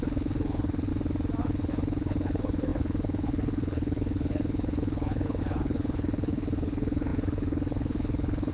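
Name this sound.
ATV engine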